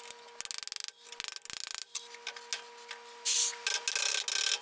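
Gears from a Vernon lathe's gear cone being worked by hand off their keyed shaft, metal on metal. Quick ticking about half a second in, then scraping and rubbing as the gears are slid and fussed out through the housing.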